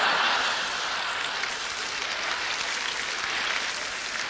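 Live audience applauding, loudest at the start and slowly dying down.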